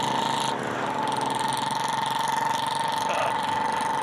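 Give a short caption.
KTM RC sport motorcycle running at a steady cruise, heard from on the bike: the engine and drive give a steady high whine over rushing wind and road noise.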